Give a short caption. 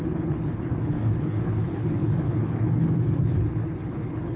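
Steady road noise inside a moving car's cabin: a low drone of tyres and engine that stays even.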